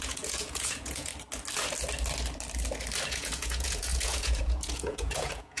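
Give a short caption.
Plastic packaging crinkling and crackling in the hands as a small item is unwrapped: a dense run of sharp clicks and crackles.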